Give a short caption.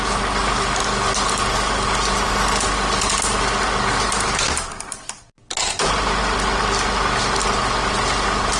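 Recorded 16mm film projector running: a steady whirring hum with light clicking from the mechanism.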